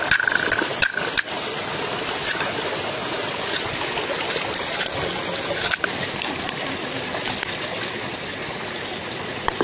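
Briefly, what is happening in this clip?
A steady, watery hiss with scattered sharp clicks and knocks from outdoor cooking work: a cleaver chopping ginger on a wooden board, and clay pots and a clay lid being handled.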